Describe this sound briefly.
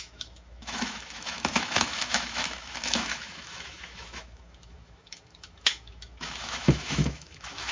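Plastic bubble wrap crinkling and rustling as it is pulled apart and peeled off by hand, in several long stretches with short pauses between and occasional sharp clicks.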